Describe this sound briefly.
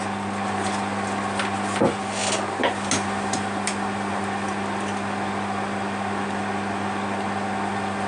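Small clicks and taps of electrical wire and hand tools being handled on a workbench while a lamp cord is threaded through a wooden lamp base and its ends worked with pliers.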